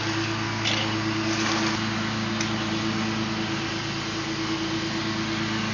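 A steady low machine hum, with a few faint clicks in the first two seconds.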